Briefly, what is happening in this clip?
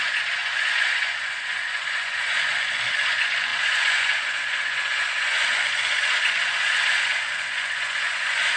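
Recorded Class 56 diesel engine sound starting up, played through the small speaker of an HM7000 sound decoder in a model locomotive.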